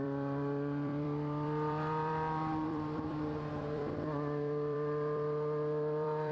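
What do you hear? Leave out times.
Motorcycle engine running under load, its pitch climbing slowly and steadily as the bike gathers speed.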